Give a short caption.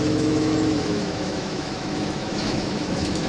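Cabin running noise of an Alexander Dennis Enviro 300 diesel single-deck bus: a low engine drone with a steady whine on top.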